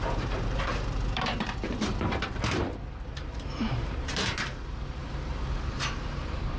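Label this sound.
washing machine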